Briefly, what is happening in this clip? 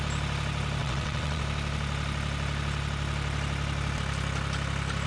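Tractor engine running steadily as it drives through snow, heard from the seat.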